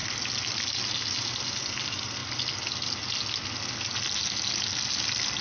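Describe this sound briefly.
Breaded chicken tenderloins sizzling steadily as they shallow-fry in hot oil in a pan, with a few light clicks of a fork against the pan as the pieces are turned.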